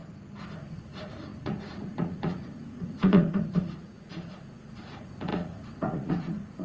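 Hand tool working the fasteners on a fuel cell's sump ring: a string of irregular clicks, knocks and scrapes, loudest a little past the middle.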